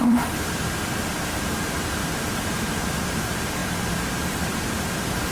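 A brief, soft murmur in a woman's voice with a small click right at the start, then only faint steady room hiss.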